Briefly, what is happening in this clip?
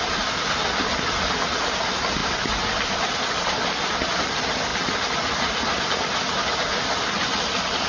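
A loud, steady hiss, even and unchanging, with no distinct calls or knocks.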